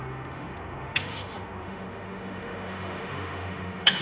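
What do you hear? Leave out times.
A metal spoon clinking against a pan and a ceramic plate while squash in coconut milk is served out, with about half a dozen sharp clinks at uneven intervals. A low steady hum runs underneath.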